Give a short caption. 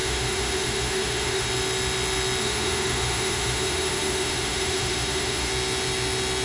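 Navac Break Free 4 CFM battery-powered vacuum pump running steadily, a constant hum with one strong tone, as it pulls a deep vacuum down through the 500s of microns on a refrigerant line.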